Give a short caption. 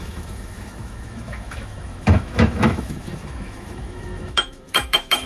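Hot water poured from a metal kettle into a small glass of ground coffee, a faint steady pour.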